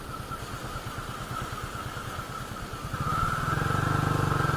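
Hero Splendor motorcycle's small single-cylinder engine running at a steady low beat, growing louder about three seconds in.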